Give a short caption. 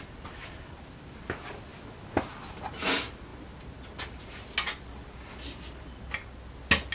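Scattered clicks and knocks from work on the threaded-rod clamps holding the glued-up stem knee lamination.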